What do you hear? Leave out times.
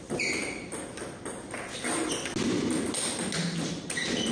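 Table tennis balls clicking off paddles and tables in quick rallies across several tables. People are talking in the background, at times louder than the ball strikes.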